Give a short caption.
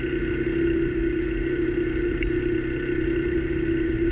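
Motorcycle engine running at a steady pitch while riding along a rough dirt road, with low wind and road rumble under it and a few faint ticks.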